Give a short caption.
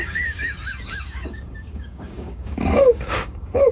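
Two women laughing helplessly.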